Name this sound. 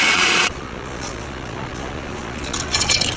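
food processor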